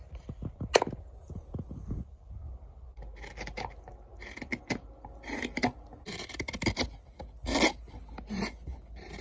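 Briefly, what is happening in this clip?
Knives cutting a dry turned wooden bowl by hand.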